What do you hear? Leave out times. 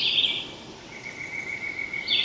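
Several wild songbirds singing over one another in spring woods, with repeated trills at one pitch and a thin, high, wavering call heard a few times.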